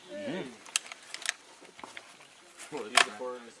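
A few sharp metallic clicks from a belt-fed machine gun on a firing stand being handled, under low murmured voices.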